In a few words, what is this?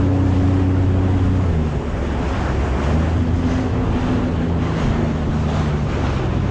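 jet ski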